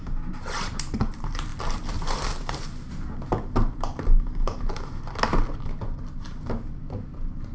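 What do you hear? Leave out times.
A sealed trading-card box being unwrapped and opened by hand: wrapper crinkling and tearing, cardboard lid and packaging rustling, in irregular bursts of crackles and clicks.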